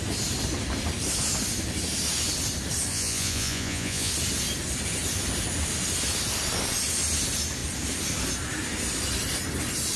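Freight cars rolling past at close range: a steady, loud rush of steel wheels on rail, with hissing high-pitched noise that swells and fades every second or so.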